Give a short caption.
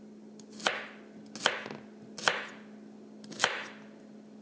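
A long, irregular series of sharp knocks and clacks, about twenty in all, some in quick pairs, with a short ringing after each.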